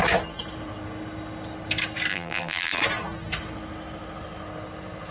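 Metal clanking and scraping in three short bursts, near the start, about one and a half seconds in and about two and a half seconds in, as a skid steer's bucket hoists an engine out of a truck's frame, over the steady hum of the skid steer's engine.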